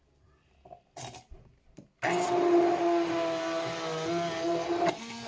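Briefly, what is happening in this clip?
Hand-held immersion blender puréeing bananas and milk in a plastic beaker.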